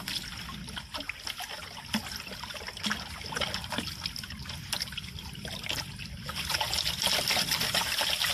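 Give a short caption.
Gold pan being worked in creek water: water sloshing and trickling as the top layer of gravel is washed off, with many small clicks of stones in the pan.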